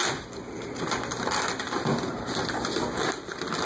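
Wrapping paper being torn and crinkled off a boxed present by hand, in irregular rips and rustles with short crackles.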